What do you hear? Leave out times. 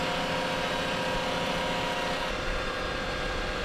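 Tractor-drawn Carbon Robotics G2 laser weeder at work, a steady mechanical drone with several held whining tones.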